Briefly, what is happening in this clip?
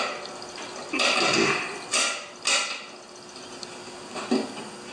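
Metal clinks and knocks of a bolt and steel bearing flange being fitted by hand on a snowblower's auger housing.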